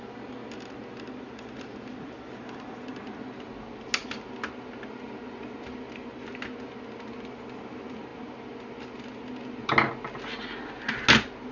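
Small screwdriver prying back the plastic lugs on a speedometer pointer motor's casing: a few sharp plastic clicks and taps, two about three and a half to four and a half seconds in and a louder cluster near the end, over a steady background hum.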